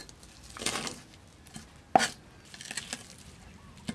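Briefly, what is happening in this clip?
Cleaver scraping scales off a giant snakehead fish on a wooden chopping board, in many short, irregular strokes.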